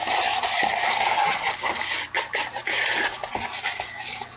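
Rolled paper poster print being unrolled by hand: crisp paper rustling and crackling with many small sharp crinkles, thinning out after about three seconds.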